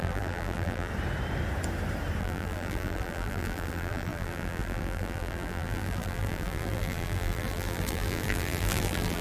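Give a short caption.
Steady low traffic and outdoor street noise.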